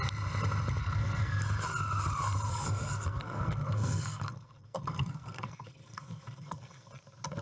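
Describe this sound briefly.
Wind rumbling on a bike-mounted GoPro microphone while riding a Pedego electric bike, with a whine from the electric motor that rises and falls in pitch as the bike speeds up and slows down. The audio is sped up fourfold.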